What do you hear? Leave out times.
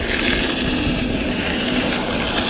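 Mountain bike rolling fast over a dirt trail: a steady rush of tyre and rattle noise with wind on the microphone, and a few sharp knocks from bumps.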